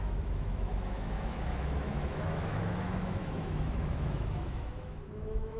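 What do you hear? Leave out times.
Street traffic: cars driving past on a city street.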